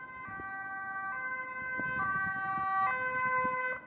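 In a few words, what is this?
ambulance siren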